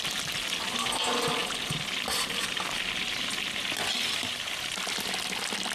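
Chicken frying in hot oil in a wok, a steady crackling sizzle. Two sharp clicks come through about two seconds in and again a second and a half later.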